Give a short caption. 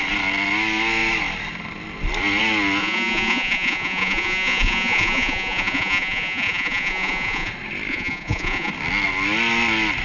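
Motocross dirt bike engine, close to the camera, revving up and falling back over and over as the bike accelerates and shifts through the gears.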